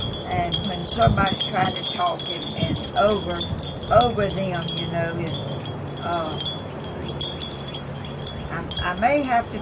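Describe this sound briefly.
Wind chimes ringing steadily in a breeze, loud enough to bother the speaker.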